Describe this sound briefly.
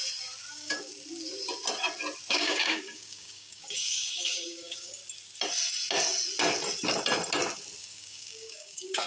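Besan-battered potato slices sizzling as they shallow-fry on a flat griddle pan, with a metal spatula scraping across the pan several times as the slices are turned.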